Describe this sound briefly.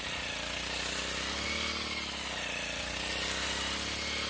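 Backpack brush cutter (crop-cutting machine) engine running at working speed.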